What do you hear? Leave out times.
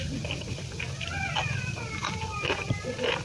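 Close-up eating sounds: wet chewing and sharp mouth clicks from eating rice and dal by hand.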